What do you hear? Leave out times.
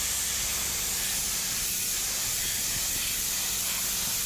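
Water spraying hard from a pressure-washer wand onto a marble statue: a steady hiss with a low hum underneath.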